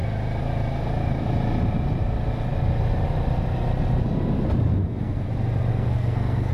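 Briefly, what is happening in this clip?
Motorcycle engine running under way, its note rising and falling through the bends, with two brief dips in the engine sound.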